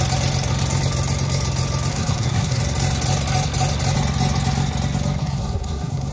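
Modified Mazda rotary engine running steadily at even revs, loud, easing off slightly near the end.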